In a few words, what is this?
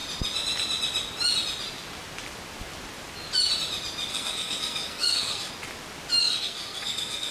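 bird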